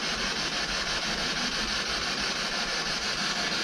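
Steady hiss of radio static from a scanning radio (a ghost-hunting spirit box) sweeping through radio frequencies.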